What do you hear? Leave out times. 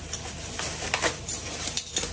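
Metal fork and spoon clinking and scraping against a plastic food tub, in irregular sharp knocks, with a thin plastic bag rustling as food is spooned into it.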